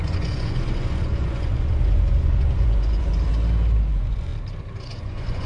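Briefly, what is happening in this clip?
Truck engine and road noise heard from inside the cab while pulling away.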